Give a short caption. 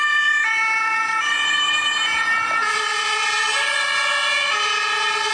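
German two-tone ambulance siren (Martinshorn) alternating between two notes as the vehicle pulls away.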